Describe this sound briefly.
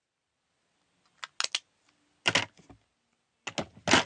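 A phone being handled right against its microphone.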